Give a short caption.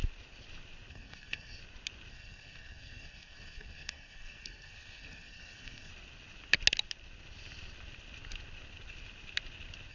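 Mountain bike on a fast descent down a muddy forest trail: wind rushing over the camera microphone and tyres rolling through mud.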